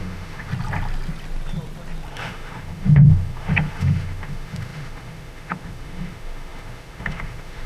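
Kayak paddling heard from a camera mounted low on the hull: paddle strokes splashing and water washing along the boat, over a steady low rumble. A single loud sharp knock comes about three seconds in.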